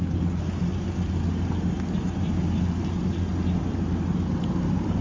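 Rice combine harvester's diesel engine running steadily: an even, low hum with no change in pitch.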